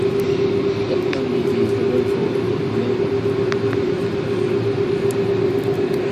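Cabin sound of an Airbus A330 with Rolls-Royce Trent 700 engines taxiing: a steady engine drone with one held tone, unchanging in loudness, with a few faint ticks.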